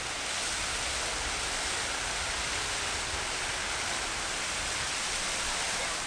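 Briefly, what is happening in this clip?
Castle Geyser erupting: its column of boiling water and steam gushing from the sinter cone as a steady, loud rushing noise.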